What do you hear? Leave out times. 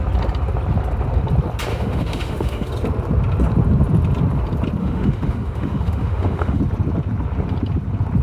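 Golf cart rolling slowly over a gravel campground road: a steady rumble and crackle of tyres on gravel with the cart rattling, and wind buffeting the microphone.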